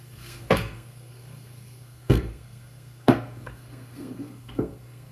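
Five sharp knocks and clunks, a second or so apart, as a metal scooter rear-suspension linkage assembly with its shock absorber and a metal rod are handled and set down on a wooden table. A low steady hum runs underneath.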